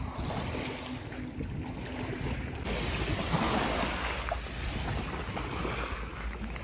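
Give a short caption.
Small sea waves washing on a beach, swelling and fading.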